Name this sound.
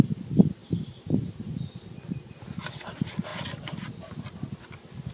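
birds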